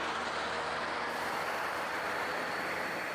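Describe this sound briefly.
Jet airliner's engines running: a loud, steady rushing noise.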